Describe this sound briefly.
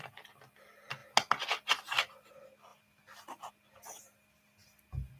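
Handling and drinking from a plastic Coca-Cola bottle.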